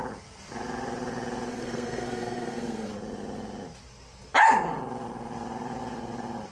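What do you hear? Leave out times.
A small dog growling in long, steady, drawn-out grumbles, broken by sharp barks.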